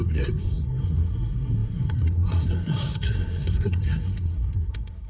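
Steady low rumble of a car heard from inside its cabin, with a few faint clicks. A man's voice starts near the end.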